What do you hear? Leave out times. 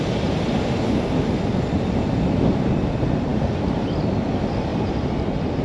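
Car driving at low speed: a steady low rumble of tyre and wind noise with no distinct events.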